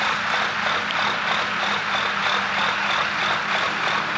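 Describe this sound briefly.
Ford 8210 tractor's six-cylinder diesel engine working under load pulling a plough.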